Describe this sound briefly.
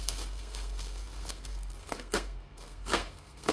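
Plastic bubble-wrap packaging being cut with a box cutter and torn open by hand: crinkling plastic and scattered sharp clicks and rustles.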